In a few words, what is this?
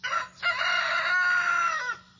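rooster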